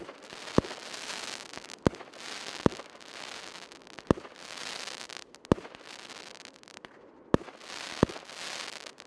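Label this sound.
fireworks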